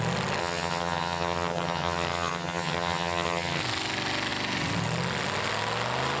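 V8 engines of demolition derby cars revving hard. The pitch rises and falls several times, a second or two for each rev.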